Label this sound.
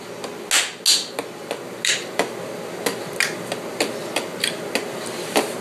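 clicks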